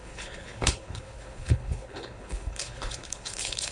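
Trading cards handled and set down on a table with a few soft knocks, then the foil wrapper of a card pack crinkling near the end as it is pulled open.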